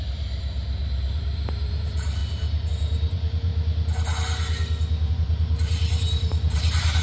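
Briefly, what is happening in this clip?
WDP-4D diesel locomotive pulling a train away from a station and passing close by.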